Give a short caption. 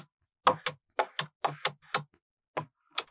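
Small magnetic balls clicking and snapping together as rows and blocks of balls are set onto a magnet-ball build: many sharp clicks, some single, some in quick runs.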